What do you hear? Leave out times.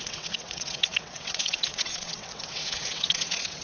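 Campfire coals crackling and popping under pans of vegetables, with a soft sizzle of food cooking.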